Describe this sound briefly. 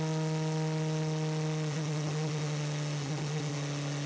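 Toyota TS040 Hybrid racing prototype's V8 engine and drivetrain heard from the cockpit, running at a steady, even pace.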